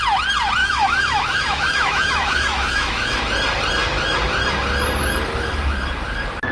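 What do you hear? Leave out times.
Emergency-vehicle sirens on a fast yelp.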